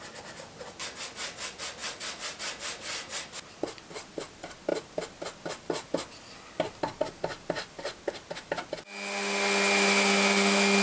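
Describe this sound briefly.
Quick rhythmic rubbing strokes by hand on a small steel rack.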